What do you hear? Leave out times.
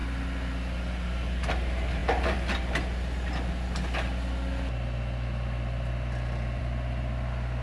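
A Tatsuo excavator's diesel engine running steadily.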